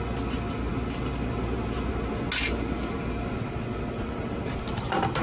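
Hand tools clinking against metal as they are handled: one short sharp clink about halfway through and a quick cluster of two or three clinks near the end, the loudest sound. A steady low hum runs underneath.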